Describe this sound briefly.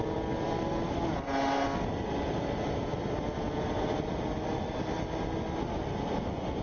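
Small 50cc two-stroke motorbike engine revving up and dropping back over and over as it is ridden hard, its pitch climbing and falling repeatedly.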